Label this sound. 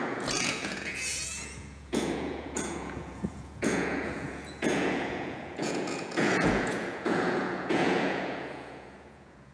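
footsteps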